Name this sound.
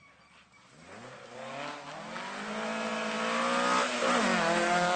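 rally car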